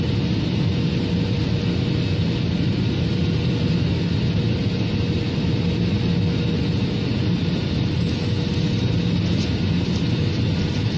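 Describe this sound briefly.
Steady cabin noise of a jet airliner in flight: a constant drone of engines and airflow, with a faint steady hum.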